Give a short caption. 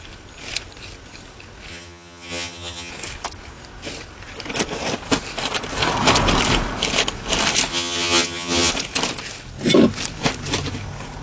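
A plastic bag of potting soil rustling and a hand trowel scraping as soil is scooped out and into a pot.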